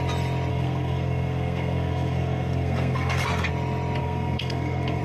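Small metal clinks and a short scrape from handling a motorcycle's rear drum brake shoes and their return spring, with one sharp click about three-quarters of the way through, over a steady background hum.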